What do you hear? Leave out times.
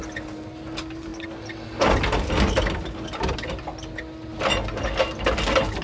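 Timber truck's hydraulic loader crane at work over a steady hum, with several bursts of wooden knocking and clatter as the grapple sets a bundle of logs onto the load and the logs settle against each other.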